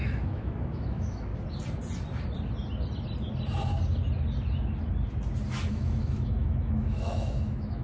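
Steady low background rumble of outdoor ambience, with about five short, faint higher sounds spaced a second or two apart.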